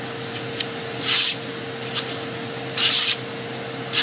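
A sharp kitchen knife slicing through a sheet of paper held in the hand, three quick swishing cuts about a second and a half apart.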